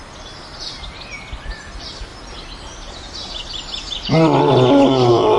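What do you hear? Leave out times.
Jungle-style nature ambience with bird chirps repeating throughout.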